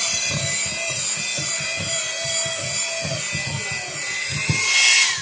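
Electric hand mixer running, its beaters churning thick cream cheese filling in a bowl with a rhythmic low knocking. The motor winds down in pitch and stops near the end, followed by a thump.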